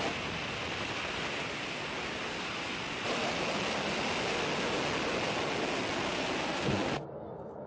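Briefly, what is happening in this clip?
Rocket exhaust noise from the Safir launch vehicle at liftoff: a loud, steady rushing noise.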